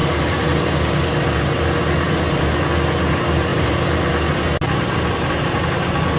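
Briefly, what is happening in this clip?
Stationary belt sander running under load as the edge of a laminated walnut-and-maple canoe paddle blade is pressed against the belt to shape its taper. It makes a steady grinding rush.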